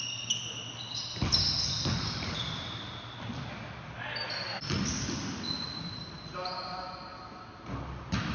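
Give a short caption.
Pickup basketball game on a hardwood gym floor: a basketball bouncing and thudding, with short high sneaker squeaks. Everything echoes in the big hall, and players call out indistinctly.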